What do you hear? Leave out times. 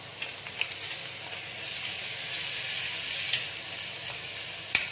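Boiled potato filling sizzling in ghee in a steel kadhai while a steel spatula stirs it, clicking and scraping against the pan now and then.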